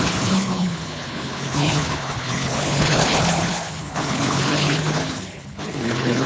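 Diesel engine of a drag-racing semi tractor at full throttle down the drag strip, loud, its note dropping and climbing back again several times as it shifts up through the gears.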